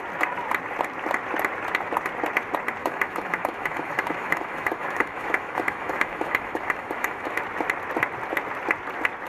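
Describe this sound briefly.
Theatre audience applauding steadily, a dense patter of many hands with a few sharper, closer claps standing out.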